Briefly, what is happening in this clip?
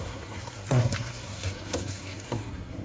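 Water from a pot of boiled potatoes pouring into a metal colander in a stainless steel sink, with the diced potatoes tumbling into the colander.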